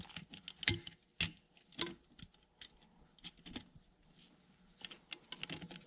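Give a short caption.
Irregular small metallic clicks and taps as a steel pin is pushed and worked against a spring-loaded lever on a cast-iron tractor hydraulic pump body, the pin not going through easily.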